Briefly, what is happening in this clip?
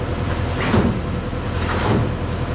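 Kubota skid steer loader's diesel engine running through a series of short cuts.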